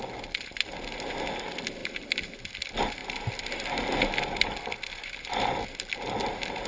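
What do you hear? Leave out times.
Underwater ambience heard through a diving camera's housing: a constant fine crackle with irregular soft knocks and rustles.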